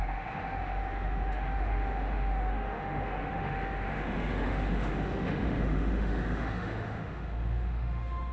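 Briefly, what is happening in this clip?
City street traffic with cars passing and a steady low rumble.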